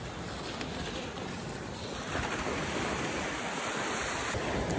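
Sea waves washing onto a sandy beach, with wind buffeting the phone's microphone; the wash swells about two seconds in. A sharp thump near the end.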